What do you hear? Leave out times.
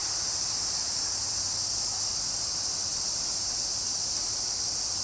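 A steady, high, shrill insect chorus with a low steady rumble underneath.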